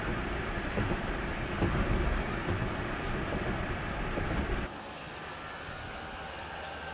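Car driving across a steel truss bridge, heard from inside: steady road and wind noise with a low rumble. About four and a half seconds in it cuts to quieter roadside street noise.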